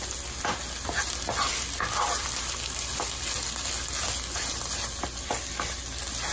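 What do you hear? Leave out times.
Red onions and tomato paste frying in oil with a steady sizzle while a wooden spoon stirs, with frequent sharp knocks and scrapes against the pan.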